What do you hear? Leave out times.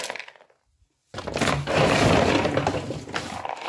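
Dry dog kibble being scooped and poured into a plastic bowl, a dense crackling rattle of pellets.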